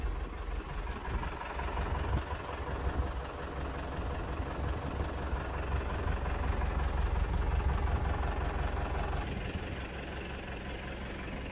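Truck engine idling steadily with a deep low rumble, a little quieter from about nine and a half seconds in.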